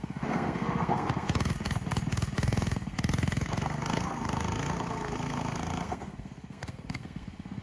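Coleman CT100U mini bike's small single-cylinder four-stroke engine running loud for about five seconds. About six seconds in, it drops to a quieter, pulsing run.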